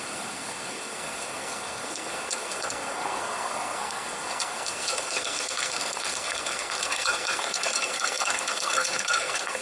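Snow being packed in the hands: a quick run of faint crunches and small squeaks that grows busier and stops suddenly about nine and a half seconds in.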